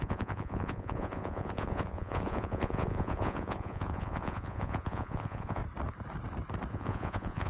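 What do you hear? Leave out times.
Wind buffeting the phone's microphone at the car's side window at highway speed, a steady low rumble of road and engine noise under dense, irregular crackling gusts.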